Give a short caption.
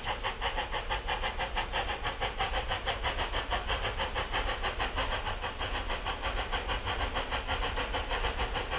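Steam locomotive Renishaw Ironworks no.6 working with a train of wagons, its exhaust beating in a fast, even rhythm that grows steadily louder as it draws nearer.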